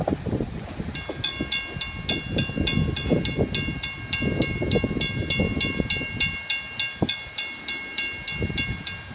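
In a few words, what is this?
crossing bell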